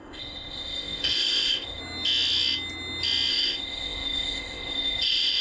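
Fire alarm horn-strobes sounding the evacuation signal: three short blasts about a second apart, a pause, then the next round starting, over a steady high tone. The panel is in alarm, set off by a pull station.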